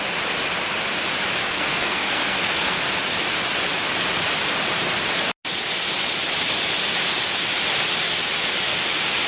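Waterfall pouring, a steady loud rush of falling water, with a split-second gap about five and a half seconds in.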